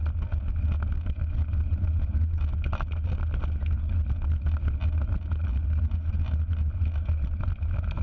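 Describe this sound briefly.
Wind rumble on a handlebar-mounted GoPro's microphone as a mountain bike rides over a rough dirt and stony track.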